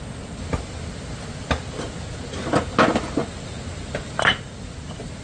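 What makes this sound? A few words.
knocks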